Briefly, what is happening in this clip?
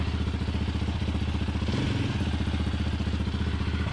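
2020 Yamaha Raptor 700's single-cylinder four-stroke engine running through a newly installed Yoshimura RS2 exhaust. It idles steadily.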